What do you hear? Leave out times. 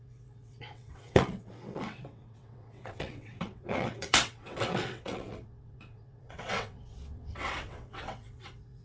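Hard plastic pieces of a toy diorama being handled and pushed together.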